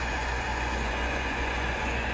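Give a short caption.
Hot air rework station blowing a steady hiss of hot air from its nozzle onto a small surface-mount chip, reflowing the solder paste beneath it, over a low steady hum.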